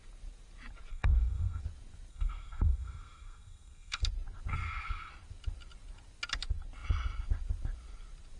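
A wooden stick being levered against a Yamaha TW200's bent shift lever to bend it back out, because it had been bent too far in and was hitting the engine case. Scattered knocks and clicks, with a few low thumps, the loudest about a second in.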